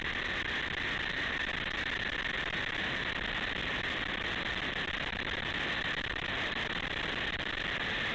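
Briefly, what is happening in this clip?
A moving vehicle: a loud, steady rushing noise of engine and travel.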